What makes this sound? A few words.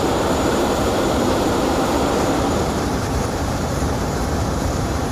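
jet engine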